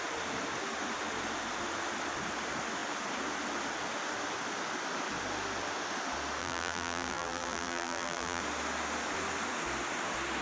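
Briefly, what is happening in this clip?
Shallow mountain stream rushing white over boulders.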